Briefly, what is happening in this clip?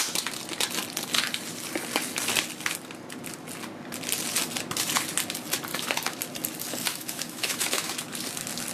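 Plastic shrink-wrap being torn and peeled off a CD case, with irregular crinkling and crackling that goes on all through, in sharper bursts here and there.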